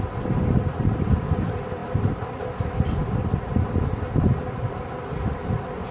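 Steady background hum with an uneven low rumble.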